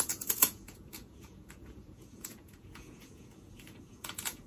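Light clicks and crinkles of small plastic packaging being handled and opened by hand: a quick cluster at the start, a quiet stretch, then another cluster near the end.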